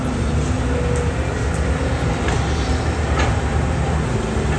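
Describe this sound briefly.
Caterpillar 320D hydraulic excavator running while it loads soil into a dump truck: a steady diesel engine note that rises and falls as the hydraulics work. A few sharp knocks stand out, three in all, as spoil lands in the truck's steel bed.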